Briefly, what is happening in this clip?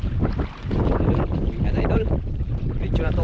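Wind buffeting the microphone, a steady low rumble throughout, over water sloshing and splashing around legs wading through shallow sea.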